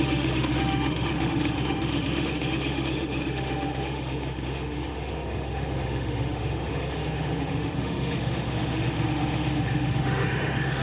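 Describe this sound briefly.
Turbocharged 6.0-litre LS V8 in a Camaro running at a steady idle.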